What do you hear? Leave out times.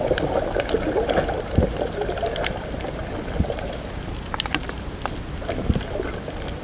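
Muffled underwater sound picked up by a camera held beneath the surface: a steady dull watery rush.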